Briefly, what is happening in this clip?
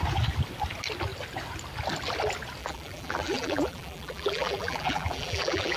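River water splashing and sloshing in irregular bursts as a person wades and swims through it, pushing a dead branch along, with a few low bumps.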